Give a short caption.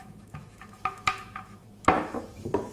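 Cherry board being handled on a wooden workbench.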